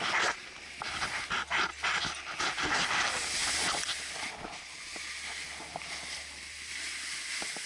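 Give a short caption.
Snowboard sliding and carving down a snow slope: a steady hiss of the board on the snow, mixed with wind on the microphone, swelling at times.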